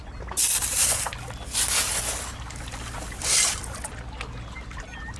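Miniature metal shovel scraping and scooping damp sand in three short gritty strokes about a second apart, over a steady low background rumble.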